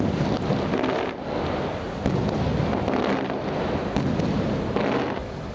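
Fireworks going off: a run of sharp bangs and crackling over an echoing rumble, in two spells, one about a second long and the next about three seconds long.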